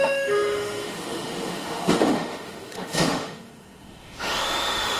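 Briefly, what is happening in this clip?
Train departure at a station.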